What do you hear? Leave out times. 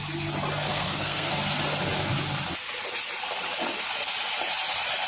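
Puri deep-frying in hot oil in a kadai.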